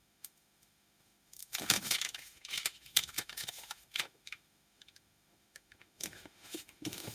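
Aluminum foil tape crinkling and rustling as it is handled, peeled and pressed down onto cardstock, in irregular crackly bursts from about one and a half seconds in and again near the end.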